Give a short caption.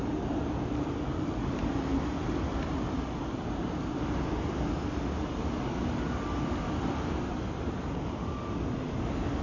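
An MTR M-Train electric multiple unit running through a subway station without stopping, heard through the platform screen doors.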